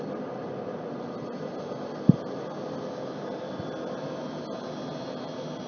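Tool and cutter grinder's wheel grinding a steel cutter while a Hafi 200D dust extractor draws at the wheel: a steady hum and hiss of the machines. One short low thump comes a little after two seconds in.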